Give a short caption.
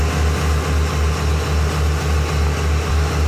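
A boat's engine running steadily underway, a deep, loud, fast regular throb, with a hiss of water rushing along the hull.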